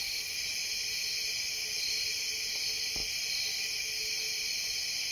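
Summer-night insect chorus of crickets, a steady high-pitched trilling that does not let up.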